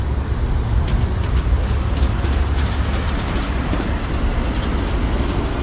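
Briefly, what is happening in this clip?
Ride-on miniature train rolling along an elevated track.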